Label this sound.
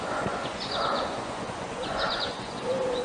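animal calls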